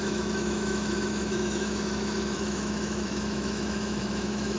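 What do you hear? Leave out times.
Stick-welding arc crackling steadily as a 6010 root bead is run on 6-inch schedule 80 pipe, over the steady hum of the engine-driven welding machine running under load.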